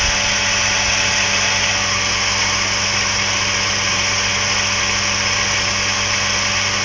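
Electric garden pump (toom Hauswasserautomat) running with a steady hum and whir. It is pumping into a sprinkler that lets too little water through, which the owner thinks is why it runs with odd, rough noises.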